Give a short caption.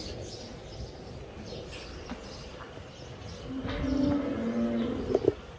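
Dairy cows mooing.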